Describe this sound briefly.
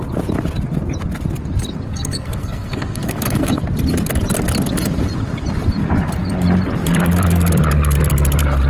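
Hand work on a car's plastic fender liner and its Torx bolts inside the rear wheel well: scattered clicks and scrapes over a steady low rumble.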